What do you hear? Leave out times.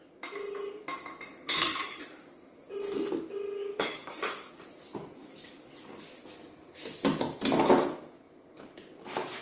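Irregular clinks, taps and knocks of hand tools, screws and metal and plastic parts being handled while a toy ride-on motorbike's wheel and hub are fitted by hand.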